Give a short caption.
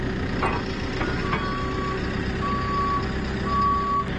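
A JCB farm machine's reversing alarm beeping in several runs of regular, evenly spaced beeps. Under it the machine's diesel engine runs, its pitch shifting as it revs, with a few sharp knocks.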